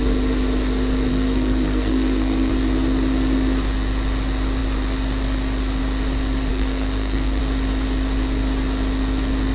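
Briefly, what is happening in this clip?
Low, steady drone of a car's engine and road noise as picked up by a dashcam inside the cabin, with a faint hiss.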